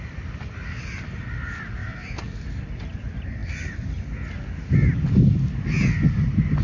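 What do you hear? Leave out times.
Crows cawing repeatedly, short calls again and again.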